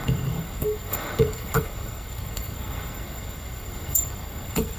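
Light, scattered clicks and ticks from a wire whip-finish tool working tying thread around a fly hook held in a vise, about half a dozen over the few seconds.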